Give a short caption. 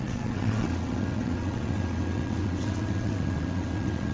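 Diesel engine of an MSRTC bus running, heard from inside the front of the bus, its low note shifting down and back up a few times as the bus slows and pulls on.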